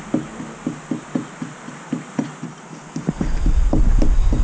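Even, rhythmic clicking about four times a second, with a low rumble joining about three seconds in and becoming the loudest sound.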